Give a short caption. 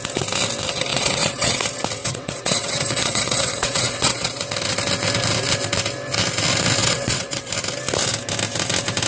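Small 110-volt MIG welder with shielding gas laying a weld on exhaust pipe tubing.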